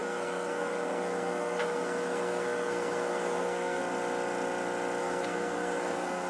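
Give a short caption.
Expobar Office Lever espresso machine's vibratory pump running steadily during a shot, a hum made of several steady tones.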